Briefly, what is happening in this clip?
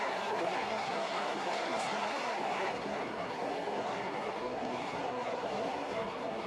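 Freight flat wagons loaded with long rails rolling past at speed.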